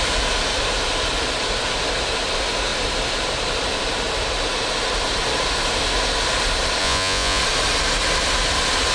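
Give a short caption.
Aircraft engine noise heard from inside an aircraft cabin in flight: a loud, steady drone with a few constant tones over it.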